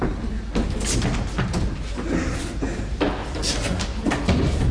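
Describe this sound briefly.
A series of knocks and clunks from stage-set doors and window shutters being shut and latched.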